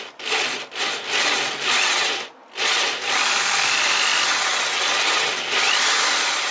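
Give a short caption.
Power drill boring into wood with a Forstner bit: several short bursts of the motor cutting.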